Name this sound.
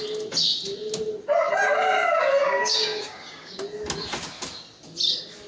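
pigeon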